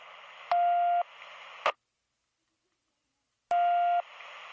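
Police radio scanner receiving two short voiceless transmissions. Each is a burst of static hiss with a half-second steady beep in it, and each cuts off with a squelch click. There are about two seconds of dead silence between them.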